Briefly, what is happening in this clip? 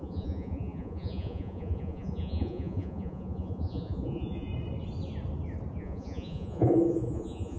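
Several songbirds chirping and calling, short repeated phrases, over a low steady background noise.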